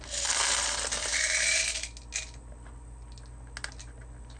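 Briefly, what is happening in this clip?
Plastic airsoft BBs poured from a bottle into the plastic hopper of a GP807 box magazine.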